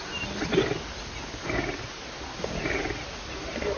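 Lions at a kudu kill giving a series of low growls, about one a second.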